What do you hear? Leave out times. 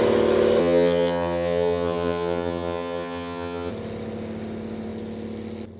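Mercedes-Benz Unimog 1700's diesel engine running steadily under load as it pulls a plough, loud as it passes close and fading as it draws away.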